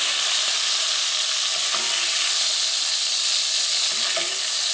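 Hot oil sizzling steadily in a cast-iron pan as browned lamb meatballs are spooned out of it.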